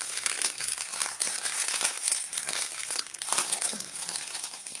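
Clear plastic packaging bags crinkling and rustling as they are handled, a continuous dense crackle.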